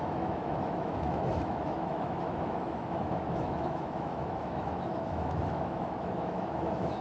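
Steady road and engine rumble inside a moving coach bus cabin at highway speed.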